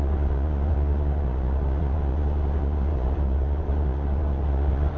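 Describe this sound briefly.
Boat's marine diesel engine running steadily, its note changing in steps a few times as the engine speed is changed.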